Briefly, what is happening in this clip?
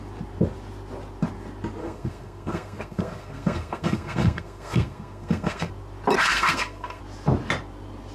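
Bread dough being handled and shaped by hand on a work surface.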